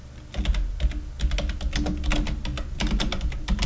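Typing on a computer keyboard: a quick, uneven run of keystrokes that starts about half a second in.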